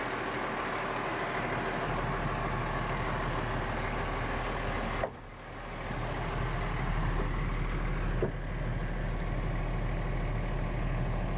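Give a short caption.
2009 Freightliner M2 water truck's diesel engine idling steadily, heard from inside the cab.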